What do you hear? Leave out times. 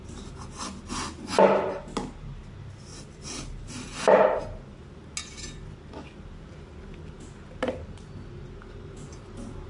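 Cleaver chopping through eggplant onto a wooden chopping block.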